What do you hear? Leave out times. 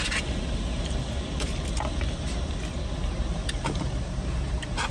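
Plastic spoon scraping and clicking in a takeout cup of chili, with a few eating sounds, over a steady low rumble.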